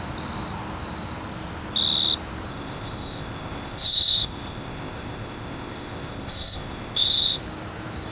Soundscapes > Nature
Recording of cicadas in shrub near wooded trail beside Earl V. Moore Building at the University of Michigan. Recorded August 30, 2025.